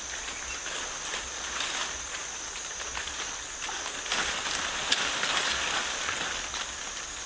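Leaves and branches rustling, with twigs snapping, as a person pushes through dense forest undergrowth; it grows louder from about four seconds in. A steady high-pitched hum runs underneath.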